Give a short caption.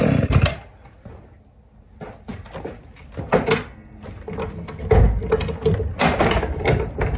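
Jonsered chainsaw running.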